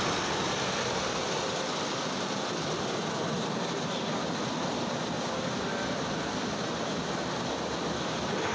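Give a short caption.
An engine running steadily, with indistinct voices behind it.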